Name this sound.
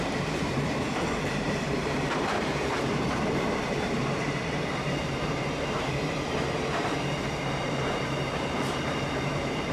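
freight train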